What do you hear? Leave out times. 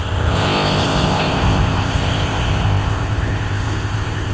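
Heavy diesel engine of a wheel loader running under load, a steady low rumble.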